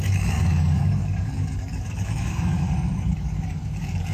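Deep exhaust rumble of an SUV's engine as it drives slowly up a ramp and past, easing off slightly near the end.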